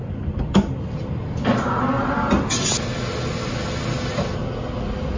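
Metal lever handle of a toilet-stall door pressed, its latch clicking sharply about half a second in, followed by a few knocks and clicks as the door opens, then a steady hiss for about two seconds.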